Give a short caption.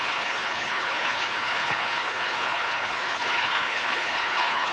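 Steady hiss with faint steady hum tones and no distinct events, the background noise of a worn old film or tape soundtrack.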